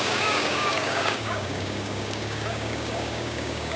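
Outdoor field sound of a road race on the broadcast feed: a steady rushing noise with a low engine hum that grows stronger about one and a half seconds in, and faint distant voices.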